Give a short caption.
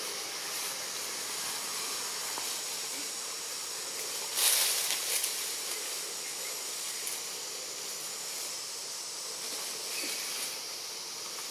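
Steady high-pitched insect drone of a tropical forest.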